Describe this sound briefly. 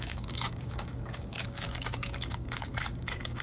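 Handling noise as D batteries and a black plastic battery tube are worked with by hand: a run of irregular clicks, knocks and rustles.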